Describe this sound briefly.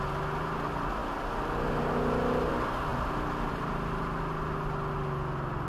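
A vehicle engine accelerating again and again.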